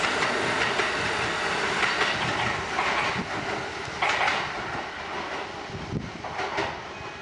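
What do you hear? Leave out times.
Kintetsu 5200-series and 1230-series electric train running through a station without stopping.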